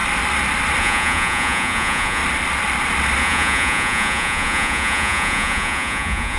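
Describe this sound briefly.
Wind rush on a helmet-mounted camera while riding a Suzuki V-Strom 650 motorcycle on a sandy trail, with engine and tyre noise underneath.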